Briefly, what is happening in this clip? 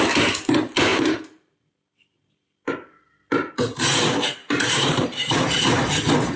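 Thick freezer frost being chipped and scraped with a flat metal blade.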